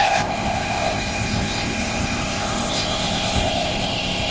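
GWR King class steam locomotive 6023's whistle ends its blast about half a second in, rising slightly in pitch as it stops. After it comes a steady hiss of steam over a low rumble from the standing engine.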